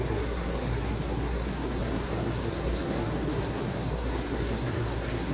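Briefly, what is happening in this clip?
CT273, a 2-8-2 steam locomotive standing under steam, giving off a steady hiss and hum with a thin high whine held at one pitch.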